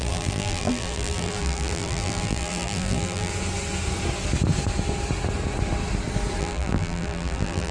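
Steady buzzing of a nearby hobby drone's spinning rotors, holding a fairly constant pitch. A few short knocks or clicks sound over it, the loudest cluster about four seconds in.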